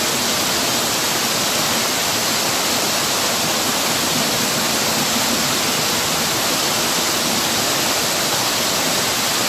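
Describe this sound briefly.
Steady loud rushing of river rapids by a waterfall.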